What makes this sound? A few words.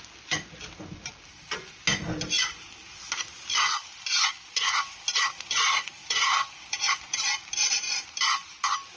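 spatula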